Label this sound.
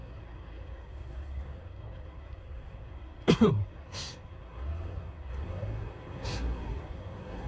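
car engine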